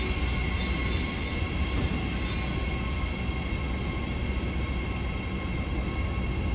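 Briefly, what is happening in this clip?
Mariyung electric multiple-unit train moving slowly along a station platform: a steady low rumble with steady high-pitched whine tones from its running equipment.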